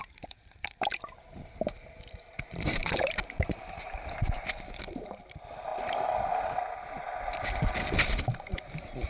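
Sea water sloshing and splashing against a camera held at the surface, turning to muffled underwater gurgling and bubbling while it is submerged. Loud splashes come about three seconds in and again near the end.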